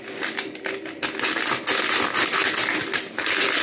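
Small paper packet of baking powder crinkling and rustling as it is shaken out and handled, in irregular crackles that get louder about two seconds in and again near the end.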